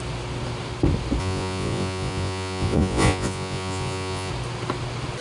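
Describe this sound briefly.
3D-printed plastic chassis parts being handled and fitted, with a few sharp plastic clicks and knocks.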